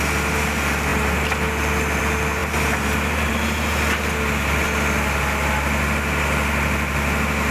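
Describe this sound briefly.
Mitsubishi hydraulic excavator's diesel engine running steadily while it digs mud out of a ditch, its pitch dipping and rising slightly a few times.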